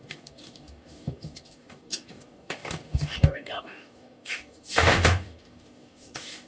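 Handling noises on a craft table: scattered light clicks and taps as the wire cutters are put aside and the tobacco basket of artificial flowers is handled, with one louder rustling thump a little after four and a half seconds in.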